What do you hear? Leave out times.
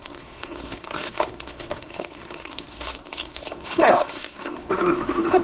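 A pet rat nibbling and tugging at a sheet of dry roasted seaweed: a steady run of small crisp crackles and crinkles.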